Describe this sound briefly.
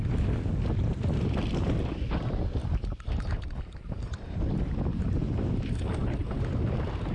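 Wind buffeting the microphone of a camera on a mountain bike riding fast downhill, with the rumble of knobby tyres on a dirt trail and scattered clicks and knocks from the bike rattling over rough ground.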